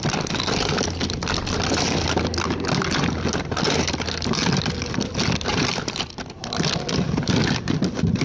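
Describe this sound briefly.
Small plastic-packaged cosmetics clattering and rattling against each other as they are handled in a box, with crinkling of packaging, in irregular spells broken by a couple of short pauses.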